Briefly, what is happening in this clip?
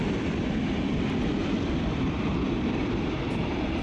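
Airbus A320 airliner's jet engines at go-around thrust as it aborts its landing, passing low overhead and climbing away. The sound swells as it passes.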